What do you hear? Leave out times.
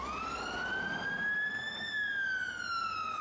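Scania fire engine's siren sounding as it passes: one slow wail that rises and falls.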